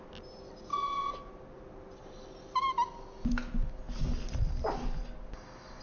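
Italian greyhound crying for food: two short, high, level whines, one about half a second in and one about two and a half seconds in. A few low thumps and rustles follow in the second half.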